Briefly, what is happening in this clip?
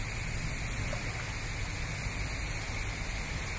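Wind buffeting the microphone: a steady low rumble with hiss, with a few faint brief knocks or scrapes now and then.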